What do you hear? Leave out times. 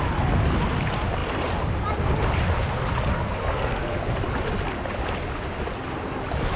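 Sea waves washing on the shore, with wind buffeting the microphone in a steady low rumble.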